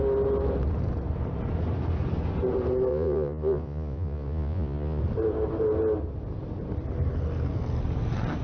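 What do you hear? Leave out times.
Sportsman-class stock car engine heard onboard, revving up and down as the car pulls out onto the oval.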